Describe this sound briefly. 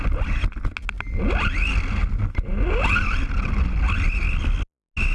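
Radio-controlled car running with an on-board camera: its motor rises in pitch again and again as it accelerates, over steady tyre and road rumble.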